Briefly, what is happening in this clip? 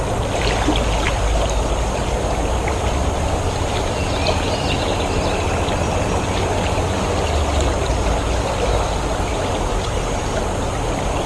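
Creek water flowing steadily out of a culvert, an even rushing and burbling.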